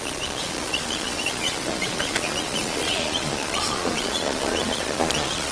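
Many short, high-pitched bird chirps, several a second, over a steady background hum of city and river noise.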